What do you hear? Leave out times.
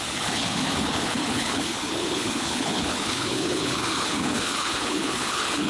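Pressure-washer water spray hitting car bodywork: a loud, steady hiss whose character shifts a few times as the spray moves.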